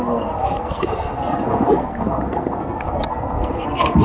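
Steady noise of a fishing boat on open water, a rush of water and motor, with two heavy thumps near the end, about half a second apart.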